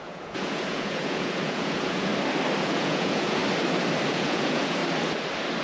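Steady outdoor rushing noise with no distinct events, jumping up in level about half a second in and easing slightly about five seconds in.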